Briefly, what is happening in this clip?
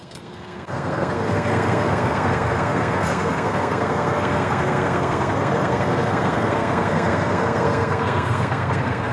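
A few knocks.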